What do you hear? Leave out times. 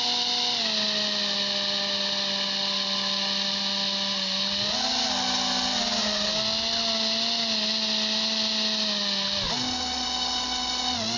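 Two quadcopter motors driving propellers on a homemade RC airboat: a loud, high-pitched electric whine that rises and falls in pitch as the throttle changes and holds steady for long stretches at speed.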